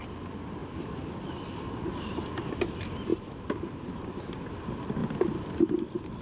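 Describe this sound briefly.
Steady outdoor wind and sea noise at the waterside, with scattered light clicks and knocks.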